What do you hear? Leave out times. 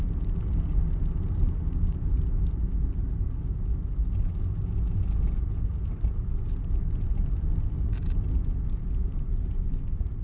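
Steady low rumble of a car's engine and tyres on the road, heard from inside the moving car's cabin.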